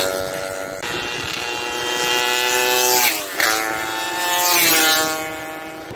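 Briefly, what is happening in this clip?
Vintage racing motorcycle engines running hard on a track, several passes in turn, each engine note rising and falling in pitch as it comes by.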